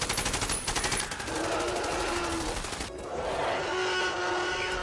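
Film creature sound of the Thanator from Avatar, a big cat-like predator, growling and roaring: about a second of rapid rattling growl, then two long held roars, one after the other. The roars are made to sound like the Jurassic Park T. rex.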